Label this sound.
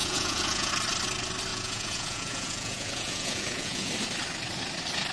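diesel locomotive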